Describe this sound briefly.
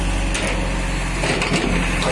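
Engine of an excavator at a road-works dig running steadily at a low, even speed.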